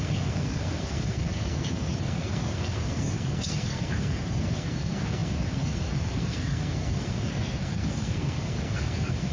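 Outdoor ambience: a steady low rumble with faint, scattered bird calls, and one sharp click about three and a half seconds in.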